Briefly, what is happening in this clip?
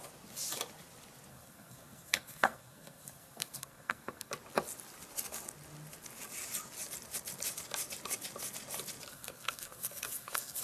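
Small screwdriver and metal parts clicking and scraping on a Zeiss Ikon Tenax camera's lens and shutter housing as tiny screws are worked.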